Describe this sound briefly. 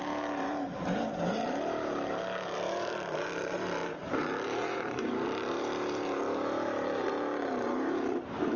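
Formula Offroad buggy's engine revving hard under full load as it climbs a steep sand hill, the pitch repeatedly swooping up and down.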